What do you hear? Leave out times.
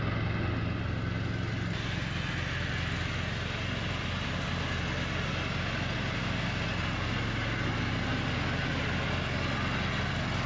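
Ariens riding lawn mower's engine running steadily as the mower is driven across the yard.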